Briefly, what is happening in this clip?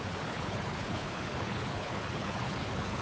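Slow river water flowing with a steady, even rush.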